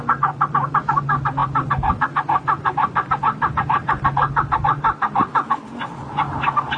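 A chicken clucking in a fast, even run of about seven clucks a second, pausing about five and a half seconds in and then starting again, over a low steady hum.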